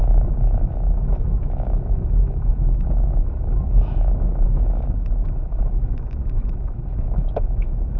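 Car driving slowly over a rough dirt road, heard from inside the cabin: a steady low rumble of engine and tyres, with scattered small clicks and rattles.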